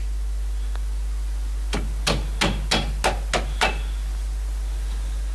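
Seven sharp knocks in quick succession, about three a second, as a Nissan Almera's front brake caliper is knocked down into place over the new brake pads, over a steady low hum.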